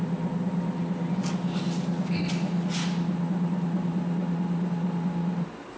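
A NEMA 34, 1600 oz-in stepper motor turning a 4th-axis chuck through a timing belt, humming steadily while the axis rotates slowly back to its zero position at 12 RPM. The hum cuts off suddenly near the end as the axis reaches zero. A few faint clicks are heard along the way.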